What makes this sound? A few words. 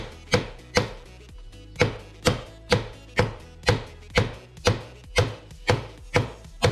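hammer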